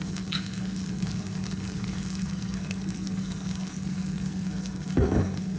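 Grilled cheese sandwich sizzling in a nonstick frying pan: a steady frying hiss over a low hum, with one sharp knock about five seconds in.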